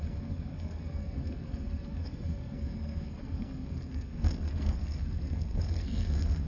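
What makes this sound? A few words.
rolling wheels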